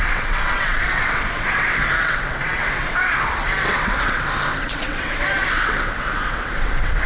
Suburb Ambience, crows and other birds
Suburban ambience with a dozen crows and other birds, at spring morning, distant traffic.
birds, crows, suburb, town